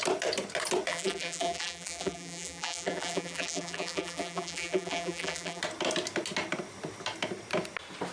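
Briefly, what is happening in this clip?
A long plastic spoon stirring yeast into water in a plastic measuring jug, with quick, rapid clicks and taps as it knocks against the jug's sides.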